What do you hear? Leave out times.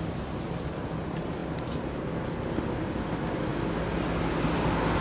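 Steady, high-pitched insect chorus from the surrounding forest, over a low background rumble.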